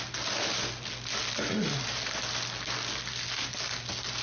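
Clear plastic packaging crinkling and rustling as hands handle a plastic-wrapped diamond-painting canvas. The crinkling is busiest in the first second or so, then settles to lighter rustling.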